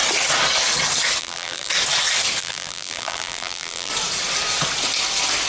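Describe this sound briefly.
Kitchen tap running into a stainless steel basin in the sink while bok choy leaves are washed by hand, with small splashes and knocks from the leaves and basin over the steady rush of water.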